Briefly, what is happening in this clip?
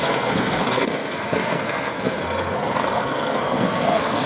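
A ground spinner (chakri) firecracker spinning on the floor with a steady hiss of sparks.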